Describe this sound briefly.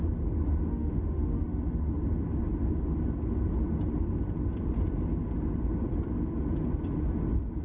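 Cabin noise of a Boeing 737-900ER taxiing: a steady low rumble from its CFM56 engines at idle and its rolling wheels, with faint steady whine tones and occasional light clicks.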